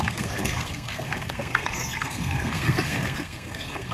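Water churning and trickling as a pedal-driven water bike is pedalled across a lake, with a low rumble and small knocks.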